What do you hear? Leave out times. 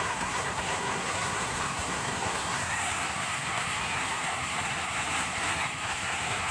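Diesel-driven mobile corn sheller running steadily as it shells corn, a dense even machine noise over the engine's rapid low throb.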